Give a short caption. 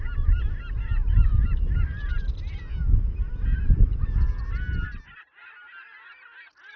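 A flock of geese honking, many overlapping calls, over wind rumbling on the microphone.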